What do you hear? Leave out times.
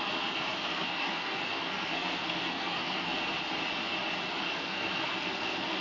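Horizontal band sawmill running with its blade cutting lengthwise through a log: a steady machine noise with a constant hum.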